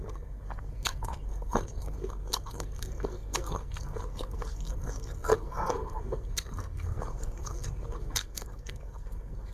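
Close-miked chewing and mouth sounds of a person eating with her hands, with many irregular sharp clicks, over a steady low hum.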